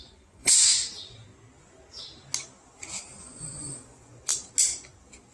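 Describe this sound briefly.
Sharp metallic snaps from the hammer and lock of a homemade .50 caliber black powder pistol being worked.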